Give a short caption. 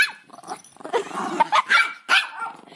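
Small dogs barking repeatedly, about half a dozen short barks in quick succession, with some growling between them.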